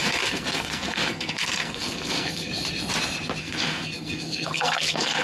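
Rustling, scraping and light clattering of things being handled at close range, with several sharp clicks and a louder burst near the end, over a steady low hum.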